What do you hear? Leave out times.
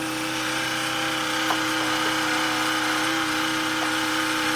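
Hyhoe 685B excavator's diesel engine running steadily at idle.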